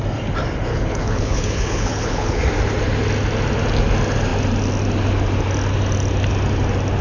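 Outdoor background noise: a steady low hum under an even rushing hiss, with a faint high whine for a couple of seconds.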